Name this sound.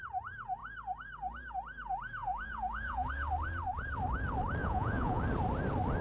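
police siren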